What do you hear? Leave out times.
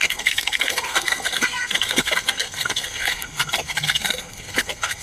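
Scratching, crackling and irregular sharp clicks as the old glued surround, gasket and cone remnants are cut and peeled off the metal rim of a 15-inch speaker basket.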